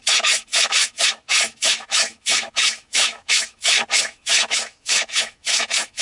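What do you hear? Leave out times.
Rusty steel bayonet blade being scrubbed by hand with an abrasive.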